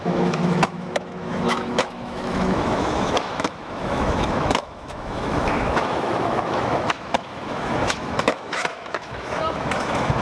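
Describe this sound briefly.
Skateboard wheels rolling on rough asphalt, broken by many sharp clacks and slaps of the board hitting the ground as flip tricks are tried.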